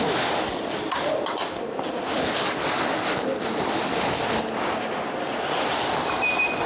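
Soft rustling and patting of hands pressing and folding a thin sheet of rolled dough on a floured counter, with two light, sharp clicks about a second and a half and one and a half seconds in.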